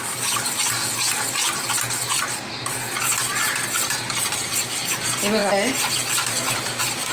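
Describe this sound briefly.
Metal wire whisk beating gram-flour batter in a stainless steel bowl, the wires scraping and ticking rapidly and irregularly against the bowl as the batter is mixed smooth.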